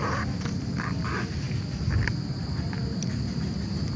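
Steady high-pitched drone of night insects, with several short bouts of rustling as fishing gear is packed up, over a low rumble.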